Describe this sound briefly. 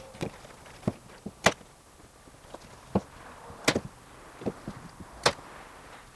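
Hand staple gun driving staples through canvas into wooden stretcher bars.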